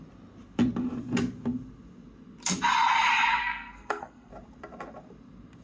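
Hard plastic clicks and knocks from the DX XGeats Raise Buckle and Desire Driver toy being handled and set down on a table. A sharp click about three seconds in is followed by a hissy sound lasting just over a second, then a few lighter ticks.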